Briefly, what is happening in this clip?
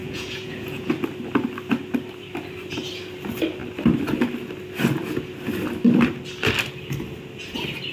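Cardboard shipping box being opened and handled by hand: irregular scratching, rustling and light knocks of the cardboard flaps and sides.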